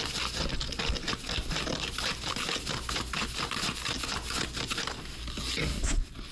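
Salt shaken from a Morton salt canister over shrimp in a plastic container: a quick, rhythmic patter of shakes, stopping about four and a half seconds in. A single low knock follows about a second later.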